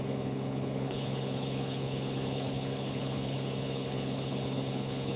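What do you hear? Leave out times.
Cirrus single-engine plane's piston engine and propeller droning steadily at cruise power.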